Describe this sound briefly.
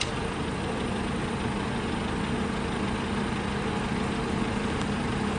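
Steady hum of vehicle engines idling, with a low held tone.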